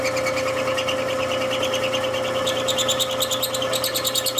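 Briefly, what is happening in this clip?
Milling machine spindle running a countersink cutter into the bolt holes of a welded steel transmission adapter plate: a steady machine hum under a wavering higher cutting whine.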